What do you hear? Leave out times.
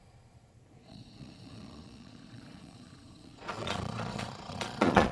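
A man snoring heavily.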